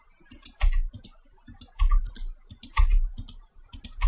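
Computer mouse and keyboard clicks: a string of sharp clicks with a louder dull knock about once a second.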